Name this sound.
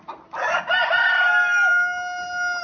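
chicken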